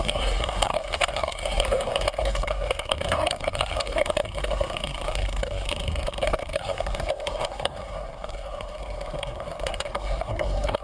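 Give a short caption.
Mountain bike riding fast down a rough dirt forest trail, heard from a camera mounted on the bike: continuous rattling and tyre noise over the ground, with a steady low rumble.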